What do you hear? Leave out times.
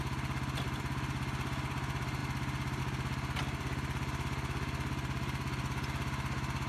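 Small gasoline engine of a Norwood LumberMate LM29 portable bandsaw mill running steadily.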